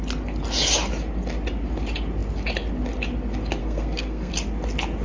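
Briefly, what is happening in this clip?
Close-miked mouth sounds of a person eating black bean sauce instant noodles, fried egg and grilled pork sausage: steady chewing and biting with small wet clicks, and a few louder crunchy bites.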